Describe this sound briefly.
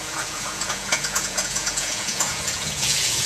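Water running from a tap, with light clicks and knocks of things being handled.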